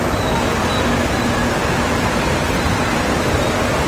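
Steady rushing of water running down the water slides and churning in the splash pool, blended with the general noise of an indoor water park hall and faint distant children's voices.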